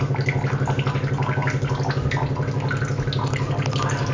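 Light ticks and soft wet taps of chopsticks on a stainless steel pan and in a bowl of batter as scallops are coated, over a steady low hum.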